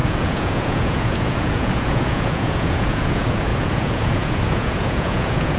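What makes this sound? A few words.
rain noise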